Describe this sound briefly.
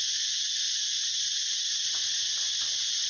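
A steady, shrill chorus of insects, running on without pause or change in level.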